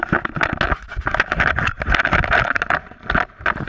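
Handling noise from a GoPro being taken down and fixed in a tree: close rubbing, scraping and a rapid run of irregular knocks on the camera's microphone.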